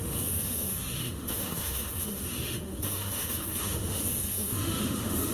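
A slot machine counting up a bonus win over a steady casino-floor din. The high hiss cuts out briefly a few times.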